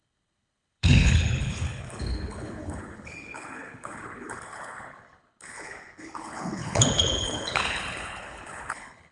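Table tennis ball clicking off rackets and the table during play, each hit with a short ringing ping. The sound starts abruptly about a second in and cuts off near the end.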